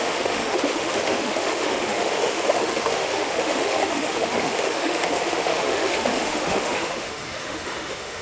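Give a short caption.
Shallow, rocky stream running over stones: a steady rush of water.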